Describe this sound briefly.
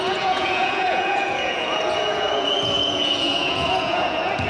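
Indoor basketball game in a large echoing hall.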